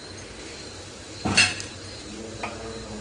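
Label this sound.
cookware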